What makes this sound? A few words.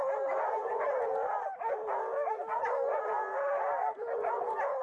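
dog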